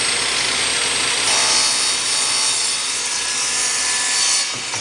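Electric miter saw running and cutting across a thin beadboard panel, the blade noise heavier for most of the cut. Near the end the cut finishes and the saw's sound drops as the motor begins to wind down.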